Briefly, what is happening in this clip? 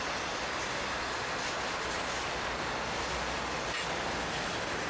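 Steel wheels of a Norfolk Southern coal train's hopper cars rolling past at close range: a steady rumble and rattle on the rails.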